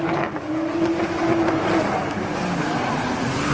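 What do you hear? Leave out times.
Drift cars' engines revving up and down over and over as they slide through a coned course, with tyres squealing.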